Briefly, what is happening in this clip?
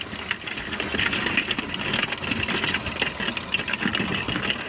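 Underwater sound inside a crab trap: a steady engine-like drone carried through the water, overlaid with dense clicking and scraping as crabs crawl over the camera housing and the wire mesh.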